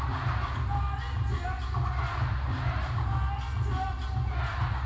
Zhongzheng Dist., Taipei City - Shouting slogans
Protest songs, Cries, Shouting slogans, Binaural recordings, Sony PCM D50 + Soundman OKM II